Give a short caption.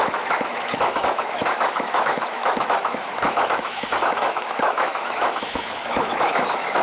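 Fireworks going off in rapid succession.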